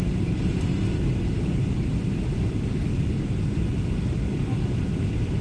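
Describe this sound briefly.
Steady cabin noise of a Boeing 737-800 on approach: a constant low rumble of engine and airflow from its CFM56-7B engines, with a thin, faint steady whine above it.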